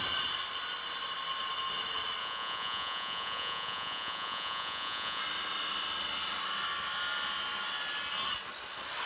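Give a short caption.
Handheld electric circular saw running and cutting through wooden boards: a steady whine over the noise of the blade in the wood.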